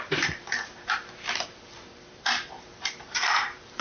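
Scattered light clicks and taps of short wooden boards and nails being handled and set out on a workbench, irregularly spaced, with a few close together about three and a half seconds in.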